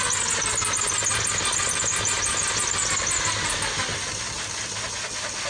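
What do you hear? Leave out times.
Electric drill motor running, spinning the wooden frame of a homemade bucket honey extractor, with a high squealing whine.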